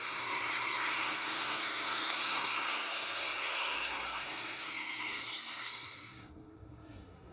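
Corded circular saw cutting through asphalt to make a straight edge. The motor tone climbs briefly near the middle of the cut and sinks back as the blade bites again. It stops about six and a half seconds in.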